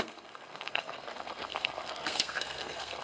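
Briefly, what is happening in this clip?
Long steel ladle stirring crushed green chillies into half-cooked sweet potato cubes in an aluminium pot of simmering water, clinking against the pot again and again over the steady hiss of the pot.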